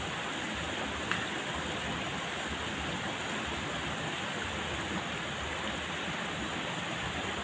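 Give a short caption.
Steady, even rush of flowing water.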